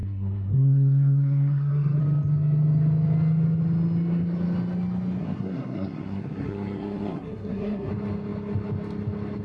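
Turbocharged VR6 engine of a Mk3 VW Golf heard from inside the cabin, pulling under acceleration: the note jumps up and gets louder about a second in, climbs steadily in pitch for several seconds, then holds a steady higher drone.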